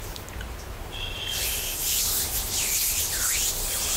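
Bare hands rubbing and sliding against each other, skin on skin, in several soft swishing strokes that grow stronger about one and a half seconds in.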